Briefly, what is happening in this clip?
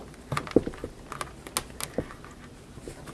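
Paper rustling with scattered light metallic clicks and taps as a metal ruler presses staple prongs flat against a folded paper signature, ending in a louder metal clack as the ruler is lifted and the binder clips are handled.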